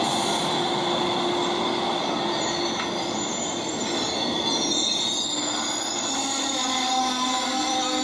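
Amtrak Superliner passenger cars rolling past, the steel wheels squealing against the rail over the steady rumble of the train. Several thin, high squeal tones come and go, more of them in the second half.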